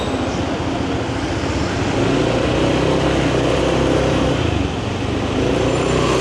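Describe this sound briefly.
Motor scooter running through city traffic, its engine pitch rising and falling as it speeds up and slows down.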